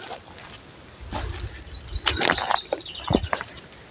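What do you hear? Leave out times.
Irregular soft footsteps crunching on dry leaf litter and loose stones.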